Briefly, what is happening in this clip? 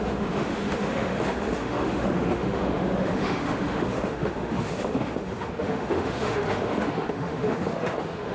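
A train rolling past, its wheels clacking over the rail joints.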